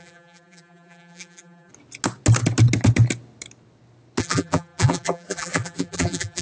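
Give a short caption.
Typing on a computer keyboard: quick runs of keystrokes in irregular bursts.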